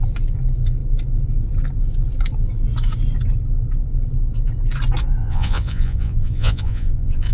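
Plastic fork scraping and clicking against a foam takeout container as noodles are stirred and twirled, with short rustling bursts, over a steady low rumble.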